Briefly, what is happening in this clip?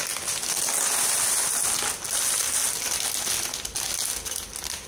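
A plastic packet crinkling as dry, brittle seed pods are shaken out of it onto a woven bamboo tray, the pods rustling and crackling under the hand.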